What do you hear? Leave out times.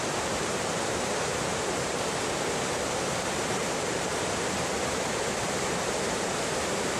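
Loud, steady rush of whitewater rapids and small cascades pouring over boulders and rock ledges in a mountain river.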